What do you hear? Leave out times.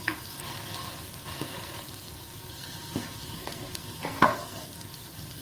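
Sliced onions, garlic and turmeric sizzling in oil in a metal pot as they brown, with a slotted metal spatula scraping and tapping against the pot as they are stirred.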